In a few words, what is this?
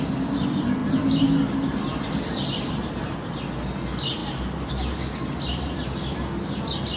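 bird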